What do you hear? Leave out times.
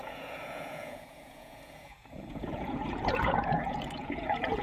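Scuba diver's regulator breathing underwater.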